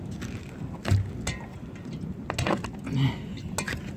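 A string of sharp clicks and knocks from a shed door's latch and metal hardware being worked as the door is opened, a few irregular strikes in the second half.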